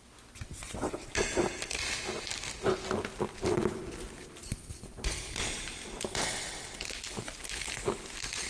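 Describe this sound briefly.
Blocks of gym chalk crushed and crumbled by hand into wet chalk slurry.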